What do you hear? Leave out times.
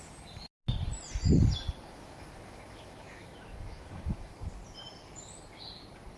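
Small birds chirping in the background over a quiet outdoor hush, with a few low thumps on the microphone.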